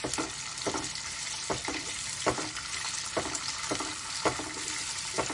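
Dried squid sizzling in hot oil in a wok, stirred with a wooden spatula that scrapes and knocks against the pan about once a second.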